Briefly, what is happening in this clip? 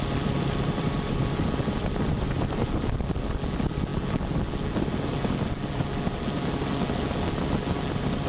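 Quicksilver MX ultralight's engine and propeller running steadily in level cruise flight, with a heavy wind rush over the open-cockpit microphone.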